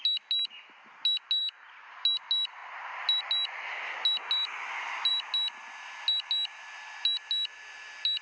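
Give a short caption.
DJI Mavic Pro's critical low-battery alarm.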